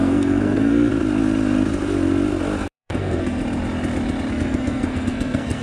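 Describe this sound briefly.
KTM 300 TPI two-stroke dirt-bike engine running on rocky single track, its pitch rising and falling in several surges as the throttle opens and closes.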